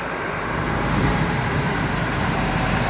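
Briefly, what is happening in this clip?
Fendt 936 tractor's six-cylinder diesel engine running as the tractor drives on an asphalt lane, with tyre and road noise. It grows louder as the tractor comes close and passes.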